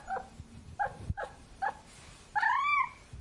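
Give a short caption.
Kittens mewing over and over: many short, high mews with now and then a longer rising cry.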